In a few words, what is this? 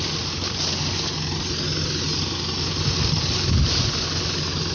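tractor sprayer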